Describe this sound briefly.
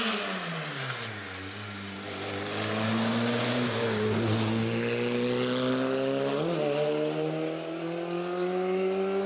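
A racing Peugeot hatchback's engine revs hard and drops back again and again as the car brakes and accelerates through tight cone chicanes. There are short, sharp blips of the throttle between the runs of acceleration.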